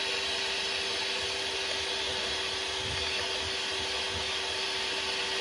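Electric hand mixer running steadily, its beaters whisking batter in a bowl. The motor whine settles in pitch just after the start, then holds level until the mixer is switched off abruptly at the end.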